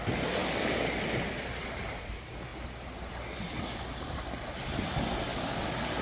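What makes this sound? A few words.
ocean waves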